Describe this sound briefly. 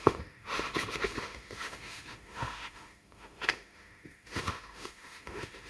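Thin scored polypropylene sheet being bent and pinched by hand along its score lines.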